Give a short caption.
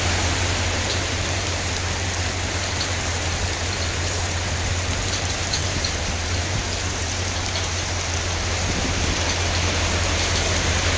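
Heavy rain pouring down in a steady, loud hiss, with a low rumble underneath.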